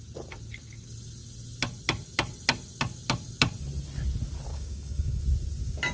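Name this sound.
hammer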